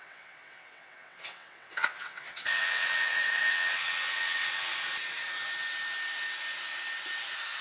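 A few clicks and knocks, then a hair dryer switched on about two and a half seconds in, blowing steadily with a thin high whine. It drops a step in level a couple of seconds later and cuts off shortly before the end.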